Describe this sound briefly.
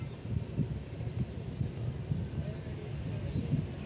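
Low, steady rumble of a passenger train at a railway platform.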